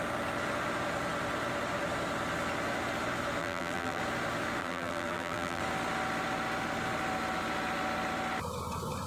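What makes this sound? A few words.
tractor engine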